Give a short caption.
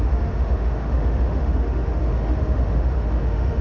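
CN diesel locomotive running close by with a steady low rumble.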